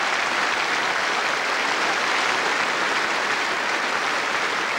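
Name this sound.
audience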